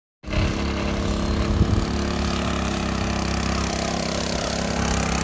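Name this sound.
go-kart engine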